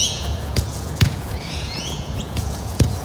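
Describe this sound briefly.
Birds chirping and calling in short bursts throughout.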